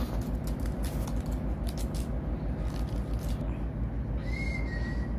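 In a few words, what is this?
ambient noise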